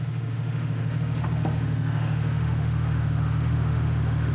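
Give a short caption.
Jeep Cherokee XJ engine running as the Jeep drives slowly up close, getting louder.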